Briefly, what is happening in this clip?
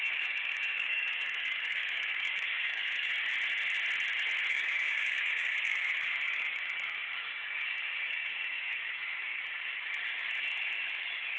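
Model train running on its track: a steady whirring hiss of the small locomotive motor and wheels, growing louder.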